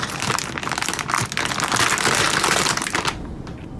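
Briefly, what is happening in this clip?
Plastic food bag crinkling as it is handled and cut open with scissors.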